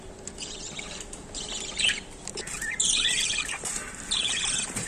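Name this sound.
budgerigar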